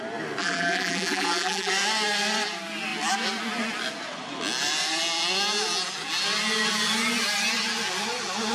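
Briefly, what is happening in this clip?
Small mini motocross bike engine revving hard and easing off again and again, its pitch rising and falling with each burst of throttle.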